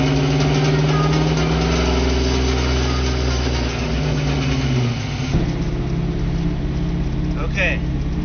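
A 1967 Mustang running in gear on a lift, its engine and spinning driveshaft giving a steady drone that drops in pitch about four seconds in as it slows. About five seconds in, the sound gives way to steady engine and road noise inside the car's cabin while driving.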